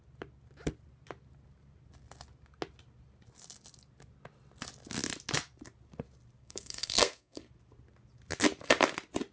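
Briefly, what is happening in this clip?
Packaging being handled: a tape-wrapped plastic case shifted in and lifted out of a styrofoam shipping box.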